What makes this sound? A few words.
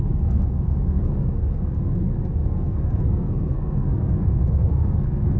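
car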